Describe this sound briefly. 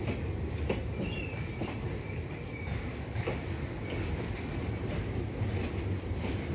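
Freight train wagons rolling past at close range: a steady rumble of steel wheels on rail with occasional knocks. Short high-pitched wheel squeals come and go several times.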